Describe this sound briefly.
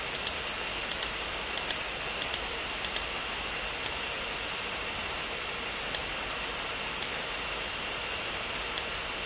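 Computer mouse clicking at irregular intervals.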